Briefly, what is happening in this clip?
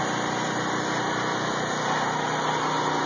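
A motor running steadily, a dense, unchanging mechanical hum.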